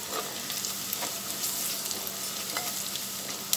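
Chopped onions sizzling in hot oil in a clay cooking pot, stirred with a wooden spatula, with the odd light click as it moves. The onions are frying to a light reddish colour.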